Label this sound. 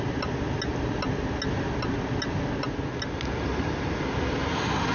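level crossing bell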